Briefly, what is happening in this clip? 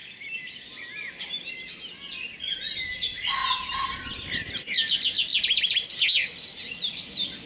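Chorus of several songbirds chirping and trilling over a soft outdoor hiss.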